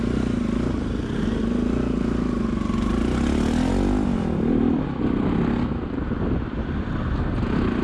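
Motorcycle engine running while riding, heard from the bike over low wind rumble on the microphone. The engine note rises and falls briefly about two and a half to three and a half seconds in.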